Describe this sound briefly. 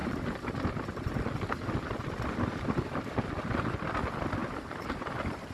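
Small open boat under way on choppy water: the boat's motor running steadily under wind buffeting the microphone and water rushing past the hull.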